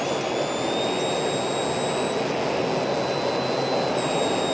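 Steady road and engine noise inside a moving car, picked up by the dashcam, with a thin high-pitched whine over it that shifts slightly in pitch twice.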